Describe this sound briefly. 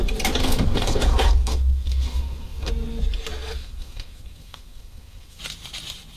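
Bernina sewing machine stitching fast through paper and fabric.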